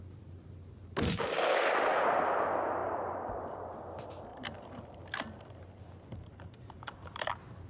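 A single rifle shot from a scoped Ruger M77 bolt-action rifle, its report rolling away in a long echo that fades over about three seconds. Then a series of short metallic clicks and clacks as the bolt is worked to eject the case and chamber the next round.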